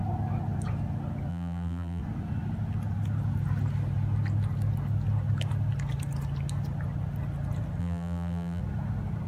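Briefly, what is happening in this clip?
A steady low motor hum, like an engine idling.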